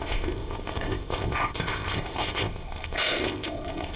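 Close-miked chewing of chicken, rice and onion salad: a run of small wet mouth clicks and crackles. About two and a half seconds in, a single sharp clink as a metal spoon is set down on a ceramic plate.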